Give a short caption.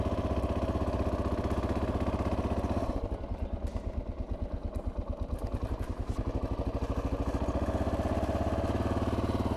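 Kawasaki KLR650's single-cylinder four-stroke engine running at low revs under way, a steady beat of firing pulses.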